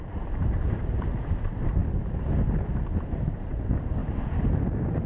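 Wind buffeting the microphone of a skier moving downhill at speed: a loud, steady low rumble.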